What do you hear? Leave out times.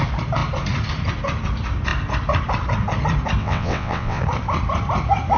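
American bully dogs playing, panting.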